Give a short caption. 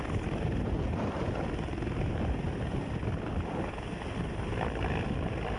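Bell 412 helicopter hovering low and settling onto a helipad, its rotor and turbines running steadily.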